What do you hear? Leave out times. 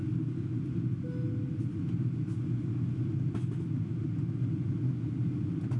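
Steady low cabin roar of an ANA Boeing 777-200 in flight, the engine and airflow noise heard from a seat inside the cabin.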